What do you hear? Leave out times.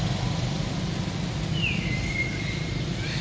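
Outdoor background ambience: a steady low rumble.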